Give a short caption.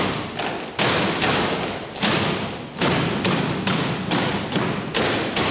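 Armed drill team working their drill rifles: sharp slaps of hands on rifles and thuds of rifle butts and boots on the gym floor in a quick rhythm, with the hall ringing after each hit.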